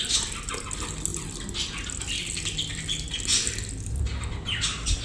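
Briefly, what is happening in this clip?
Small birds chirping and squawking repeatedly, with the faint splash of milk being poured into a steel bowl of mashed food.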